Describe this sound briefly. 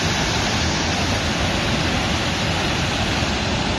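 Water overflowing a dam, rushing loudly and steadily with a very strong flow.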